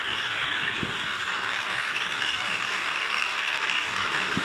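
Small battery-powered DC geared motor running steadily with a rattling whir of its gearbox as a toy vehicle drives along concrete, with a faint knock or two.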